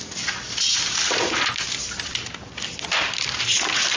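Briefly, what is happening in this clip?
Sheets of paper rustling as they are handled and leafed through, in a few short bursts.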